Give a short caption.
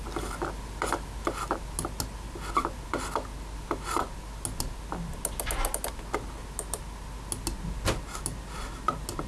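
Buttons of a Logitech Portable TrackMan handheld trackball clicking.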